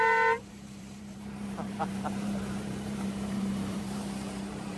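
A boat's horn gives one short toot of about half a second. A quieter steady hum of the outboard motor follows, with water and wind noise.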